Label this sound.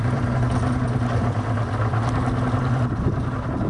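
boat motor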